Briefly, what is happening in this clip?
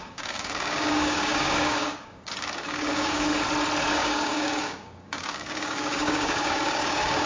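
A turning tool is cutting the inside of a spinning wooden bowl on a wood lathe, a loud, steady hissing shear of wood being peeled away.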